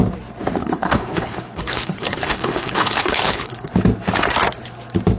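A cardboard box of hockey cards being opened and its foil-wrapped packs spilled and shuffled on a tabletop: a busy string of rustles, scrapes and light knocks.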